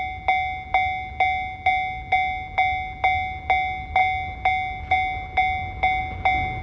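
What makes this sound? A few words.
level crossing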